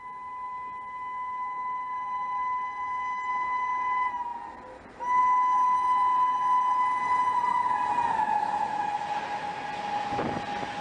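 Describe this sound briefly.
Electric locomotive of the Howrah Rajdhani Express sounding two long horn blasts as it approaches at speed.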